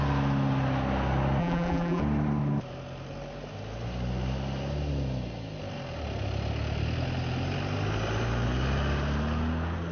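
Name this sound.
diesel engine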